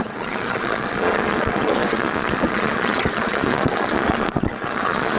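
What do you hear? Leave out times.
Steady rushing outdoor noise, wind on the microphone.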